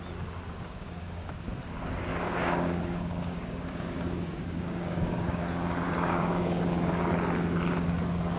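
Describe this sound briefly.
UH-60 Black Hawk-type twin-turbine helicopter flying past, its rotors beating steadily over a low hum.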